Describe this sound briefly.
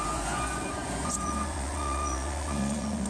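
Caterpillar AD30 underground articulated haul truck reversing onto a lowboy trailer: its back-up alarm beeps steadily over the low running of its diesel engine. The engine note swells now and then as it is throttled up.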